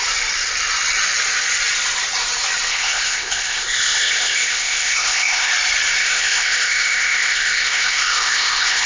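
A 25 cm wooden 'stream and water' percussion shaker being slowly tilted by hand, its filling sliding across the inside to make a steady rushing hiss like running water. The hiss swells a little about halfway through.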